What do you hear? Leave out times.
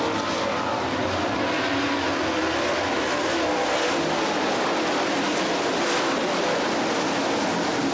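A pack of dirt late model race cars running at speed, their V8 engines blending into one steady, loud sound with no breaks.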